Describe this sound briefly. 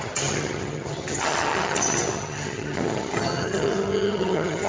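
Badminton rally.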